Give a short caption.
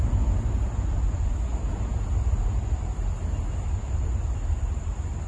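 Wind buffeting the microphone with an irregular low rumble, over a steady high-pitched drone of insects.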